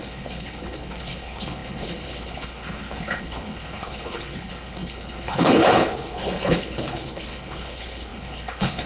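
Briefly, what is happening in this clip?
Kitchen tap running into a sink as onions are washed under it.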